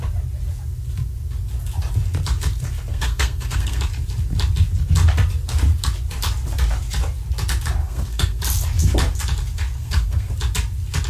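Kittens at play: a patter of light clicks, taps and scratches from small paws and claws on carpet, toys and a carpeted cat tree. The sounds come thick and irregular from about one and a half seconds in, over a low steady hum.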